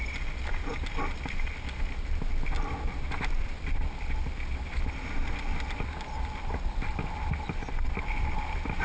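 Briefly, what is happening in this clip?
Mountain bike rolling fast down a rough gravel singletrack, heard from a camera mounted on the bike or rider.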